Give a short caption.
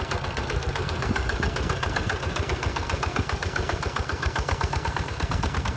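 Hinota HG Gold 155 DI walking tractor's single-cylinder diesel engine chugging steadily under load as it pulls a disc plough through sandy soil.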